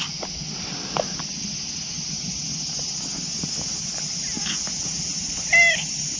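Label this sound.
cat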